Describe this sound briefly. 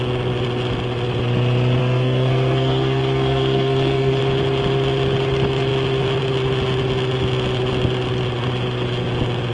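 Inline-four sportbike engine running at steady cruising revs.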